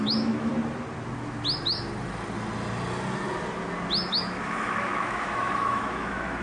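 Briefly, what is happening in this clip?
Domestic canary giving short, upward-sweeping chirp calls.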